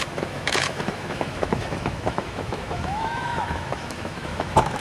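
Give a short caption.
Footfalls of several race runners on an asphalt road, short irregular steps as they pass close by, over a faint murmur of distant voices.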